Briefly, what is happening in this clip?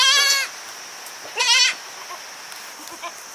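Goats bleating.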